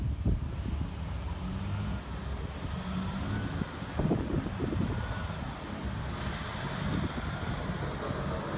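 Road traffic passing close by. A heavy semi-trailer truck hauling a tanker drives past, its engine rumbling with a whine that wavers up and down from about two seconds in until near the end. Wind buffets the microphone.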